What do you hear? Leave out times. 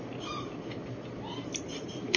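Close-up mukbang eating sounds: soft chewing and mouth smacks while eating boiled carrot and braised chicken by hand. A few short clicks and smacks.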